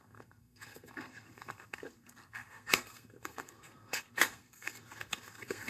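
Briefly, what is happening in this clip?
Hands opening a small cardboard speed-cube box: flaps sliding and scraping against each other.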